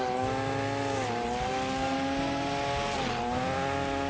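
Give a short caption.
Black Max two-stroke gas string trimmer running at high throttle while cutting grass.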